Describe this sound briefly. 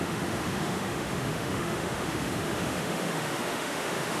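Heavy Atlantic surf breaking on a rocky shore: a steady rushing roar of waves that swells and eases.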